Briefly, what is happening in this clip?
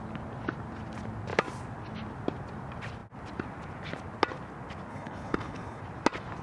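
Tennis balls struck by a racket over and over in a rally on a hard court.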